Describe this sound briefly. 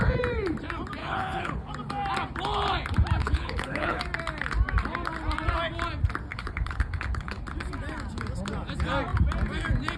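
Crowd of spectators cheering and calling out over one another, with scattered clapping.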